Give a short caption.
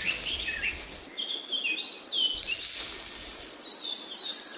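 Birdsong with chirps throughout. Over it come several bursts of hissing as fine sand pours from a small metal cup.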